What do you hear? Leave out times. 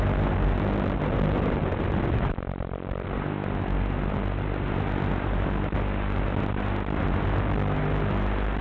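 FPV flying wing's electric motor and propeller heard from on board: a loud, rough, steady drone mixed with the rush of air.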